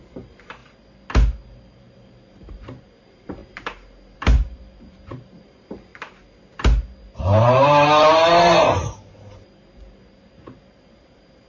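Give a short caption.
Scattered light taps and knocks at irregular moments.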